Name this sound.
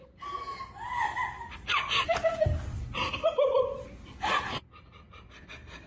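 laughter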